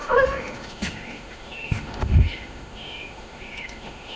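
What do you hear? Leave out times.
Birds chirping and singing outdoors in short repeated phrases over a steady background hiss.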